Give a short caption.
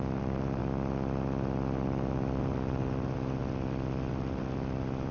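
Biplane's piston engine and propeller droning steadily in flight, with wind rushing over the wing.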